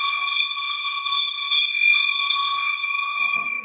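Temple bell rung by hand, struck about seven times in quick succession, roughly two to three strikes a second, then left ringing on as the strikes stop about two and a half seconds in.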